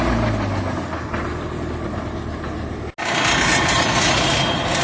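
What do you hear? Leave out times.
Tractor engine running as it pulls a Mahindra super seeder through the field, with the seeder's working parts rattling in the soil.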